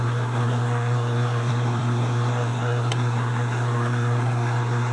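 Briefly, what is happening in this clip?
Metal lathe running with a steady hum while a boring-bar threading tool cuts an internal 20 threads-per-inch thread in a spinning aluminium ring.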